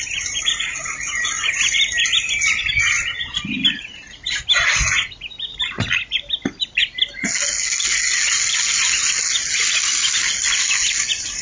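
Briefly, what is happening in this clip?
Mallard ducklings peeping in quick repeated bursts, over a high hiss that cuts in and out in long stretches.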